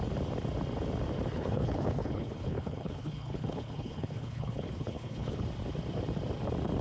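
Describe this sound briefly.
Motorcycle engine of a Philippine tricycle running steadily while riding along, with road and wind noise.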